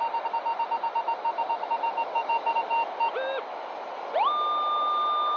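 Metal detector sounding: a fast, stuttering beep at one pitch for about three seconds, a short lower tone, then about four and a half seconds in a tone glides up and holds steady, the detector's signal over a buried metal target in the sand. A steady hiss runs underneath.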